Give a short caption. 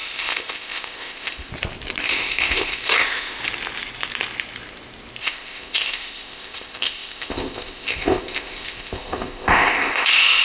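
Dry blocks of gym chalk crunched and crumbled by hand, crackling irregularly, with a few louder snaps as pieces break off and crumbs falling into wet chalk paste.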